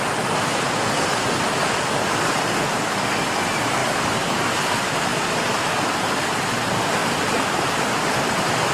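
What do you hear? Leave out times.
Steady, even rushing noise that holds at one level throughout, with a few faint short high chirps.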